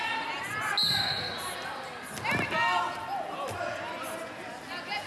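Spectators and coaches shouting across a large hall during a wrestling bout. About a second in there is a short, high squeak, and at about two and a half seconds a low thud as the wrestlers go down onto the mat in a takedown.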